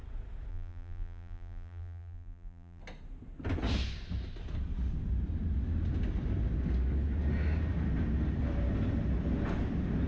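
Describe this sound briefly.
Electric tram running on street rails, heard from inside the driver's cab: a steady low rumble of motors and wheels on the track, with a few sharp clicks and knocks.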